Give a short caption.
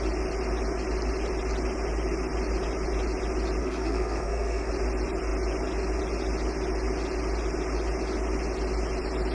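Steady room tone with no speech: a constant low hum and hiss.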